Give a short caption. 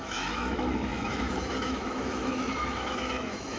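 A car doing a burnout: the engine is held at high revs and rises and falls over and over as the tires spin.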